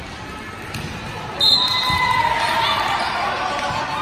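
Volleyball rally in a gym: dull thumps of the ball being struck, then, from about one and a half seconds in, a louder stretch of shouting and calling from players and spectators as the point plays out.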